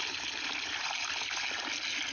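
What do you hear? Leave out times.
Water from a hose pouring onto raw chicken pieces in a bamboo basket as they are washed by hand, splashing and draining out through the weave.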